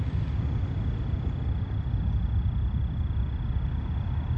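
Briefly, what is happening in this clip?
Wind buffeting the microphone.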